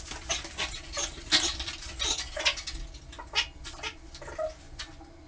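A dog and its handler in a small tiled room, with the sound running at four times normal speed: a quick run of clicks and taps mixed with short squeaky chirps.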